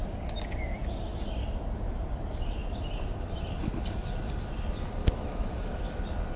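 Outdoor ambience: a steady low rumble with small birds chirping in short calls throughout, and a single sharp click about five seconds in.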